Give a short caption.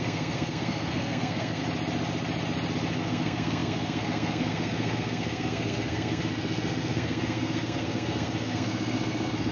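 Band sawmill running steadily as its blade cuts a slab lengthwise off a pine log, an even machine hum with no break.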